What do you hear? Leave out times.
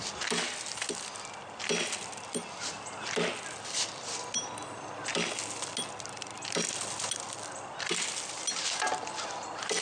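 Axe chopping into the side of a log, cutting a notch.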